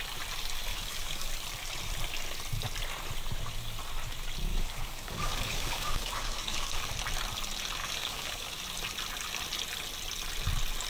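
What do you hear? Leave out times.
Water trickling and splashing from the spouts of a shrine's stone temizuya purification basin, a steady splashing with a few dull low thumps.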